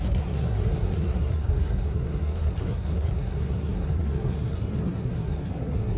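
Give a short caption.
Alexander Dennis Enviro 400 double-deck bus heard from inside while driving along a street. Its engine and drivetrain run with a steady low drone, a whine that shifts in pitch as it changes speed, and a few short rattles.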